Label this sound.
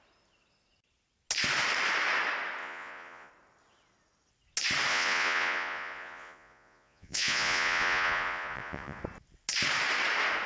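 rifle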